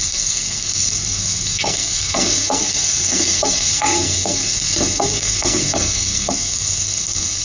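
Chopped garlic and green chillies sizzling in melted butter in a kadai, a steady hiss. A wooden spatula stirring them clicks and scrapes against the pan again and again, easing off near the end.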